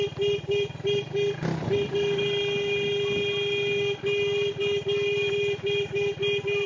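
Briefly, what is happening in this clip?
A motor vehicle engine running steadily, with a horn-like tone sounding almost continuously over it, broken by many brief gaps.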